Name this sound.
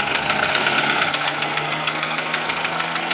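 car engine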